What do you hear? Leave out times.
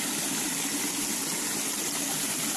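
Small rocky forest stream running steadily, water trickling and splashing over stones into a shallow pool.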